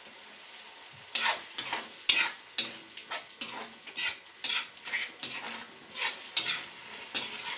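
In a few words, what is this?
stirring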